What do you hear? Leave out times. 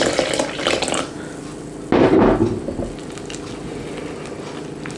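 Warm milk and water poured from a glass measuring jug into a glass mixing bowl of oats and flour.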